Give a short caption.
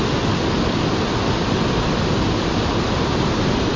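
Waterfall and white-water cascade on a creek rushing steadily, one even wash of falling water with no change in level.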